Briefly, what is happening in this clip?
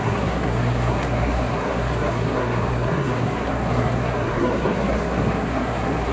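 Yamaha 250 outboard on a Century center-console boat running steadily at low speed, a low hum over a wash of water and wind.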